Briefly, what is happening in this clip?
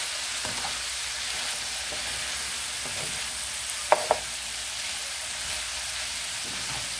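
Chorizo with diced potatoes, onion, tomato and chile sizzling steadily in a frying pan.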